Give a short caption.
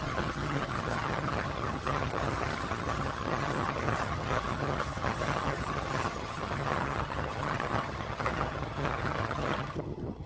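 Passenger train running out of a station, heard from an open coach door: wheel and track noise mixed with wind on the microphone, steady with no clear rhythm.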